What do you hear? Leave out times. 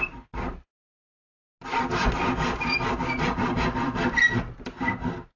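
Hand back saw cutting into a piece of timber held upright in a bench vise, in quick, steady push-and-pull strokes.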